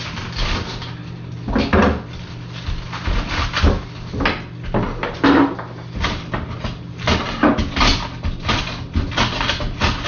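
Knives cutting and coring raw cabbage heads on a wooden cutting board, making irregular cuts and knocks against the board, the loudest about two seconds in and again about five seconds in.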